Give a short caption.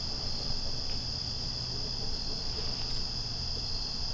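Steady night chorus of crickets singing, a continuous high-pitched trill.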